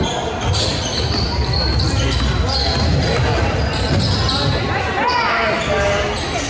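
Basketball game sounds in a gym: a ball bouncing on the hardwood court, with players' and spectators' voices echoing in the hall.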